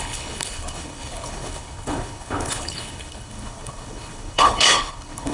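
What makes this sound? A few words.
cooking pan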